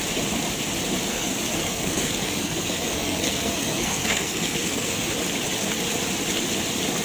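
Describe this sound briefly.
Steady, even water noise with no breaks or changes.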